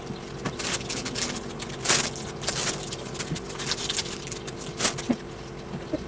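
Plastic bag crinkling and rustling in short irregular bursts as fresh cherries are pulled from their stems by hand, over a faint steady hum.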